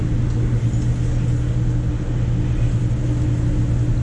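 A 6.2 L LT1 V8 in a 6th-gen Camaro idling with a steady low hum.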